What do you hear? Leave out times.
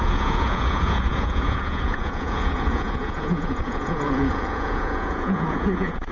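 Go-kart engine running at racing speed, heard onboard over heavy wind rumble.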